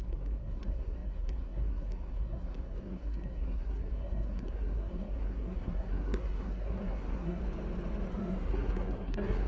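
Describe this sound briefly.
Steady low rumbling noise, heaviest in the deep bass, with a faint steady tone above it and a few faint ticks.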